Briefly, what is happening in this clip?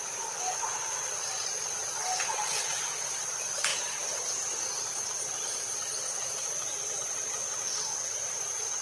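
Steady high-pitched insect drone.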